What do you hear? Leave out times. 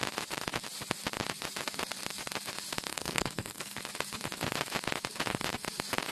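Stick (shielded metal arc) welding: the arc of a 6013 electrode crackling steadily without a break as it lays a bead on steel.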